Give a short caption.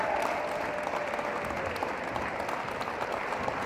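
A group of players clapping their hands together, a dense, steady patter of many claps.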